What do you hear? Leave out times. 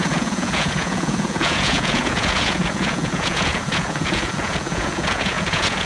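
Sikorsky S-64 Skycrane heavy-lift helicopter hovering low overhead with a cooling tower slung beneath it. Its rotor and turbines run loud and steady, with a thin high whine above the rotor noise.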